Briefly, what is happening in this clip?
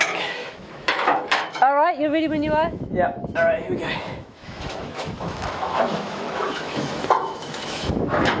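Metal clinks and knocks of a socket on a long steel bar being worked against a tight bolt.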